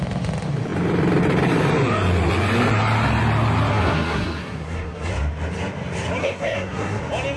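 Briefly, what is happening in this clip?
Big-rig diesel semi-truck engines revving hard, the engine note climbing and dropping repeatedly.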